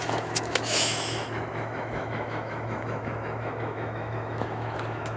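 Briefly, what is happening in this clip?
A steady low engine hum under a haze of background noise.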